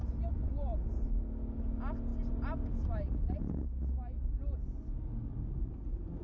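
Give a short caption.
BMW rally car's engine heard from inside the cabin at full stage pace, its pitch repeatedly climbing under acceleration and falling back at gear changes and lifts, over a steady low rumble.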